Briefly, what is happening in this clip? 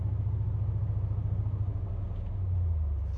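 Chevrolet Silverado plow truck running with a steady low rumble, its pitch dipping and climbing again a few times as the truck changes speed. A few faint ticks sound now and then.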